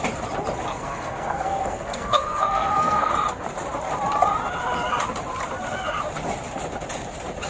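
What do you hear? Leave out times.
A flock of caged laying hens clucking and calling together in a dense, continuous chatter.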